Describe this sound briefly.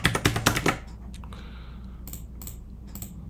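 Typing on a computer keyboard.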